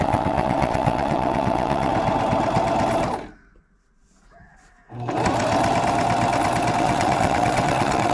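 Household electric sewing machine stitching at a steady speed, stopping about three seconds in for a short pause, then starting up and stitching again.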